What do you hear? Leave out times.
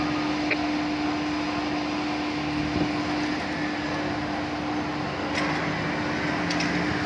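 Steady machinery hum of port cargo-handling equipment.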